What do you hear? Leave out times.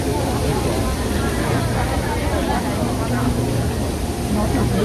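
Taipei MRT train standing at the platform with its doors open while passengers board.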